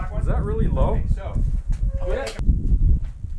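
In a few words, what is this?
rifle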